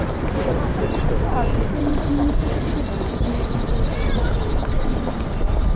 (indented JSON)
{
  "title": "Centrum, Bialystok, Poland - pedestrian crossing",
  "date": "2013-04-14 12:15:00",
  "latitude": "53.13",
  "longitude": "23.16",
  "altitude": "138",
  "timezone": "Europe/Warsaw"
}